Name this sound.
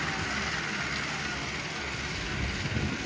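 tractor engine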